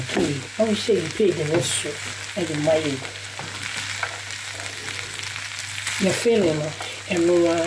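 Minced meat, diced carrots and spring onions sizzling in a frying pan as a spatula stirs and turns them. Wavering pitched sounds come and go over the sizzle, loudest near the start and again in the last second or so.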